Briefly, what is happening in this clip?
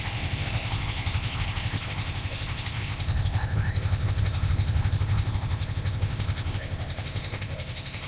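Band sawmill cutting a dry teak log: the engine's steady, fast low throb under the hiss of the band blade running through the wood.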